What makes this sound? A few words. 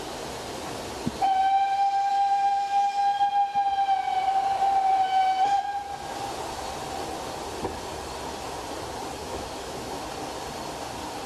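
steam whistle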